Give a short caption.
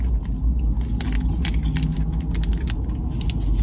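Small crinkles and clicks of a plastic dressing packet being squeezed as ranch dressing is poured out, over a low steady rumble.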